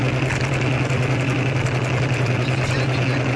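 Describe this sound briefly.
Small scooter engine running steadily underway, heard from the scooter itself with wind and road noise over it.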